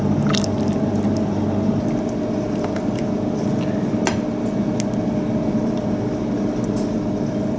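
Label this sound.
chopsticks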